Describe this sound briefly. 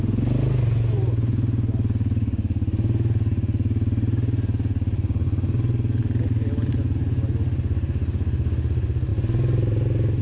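Suzuki KingQuad 700's single-cylinder four-stroke engine running steadily under way as the ATV rides over a rutted, muddy trail, with occasional short knocks and clatters from the bumps.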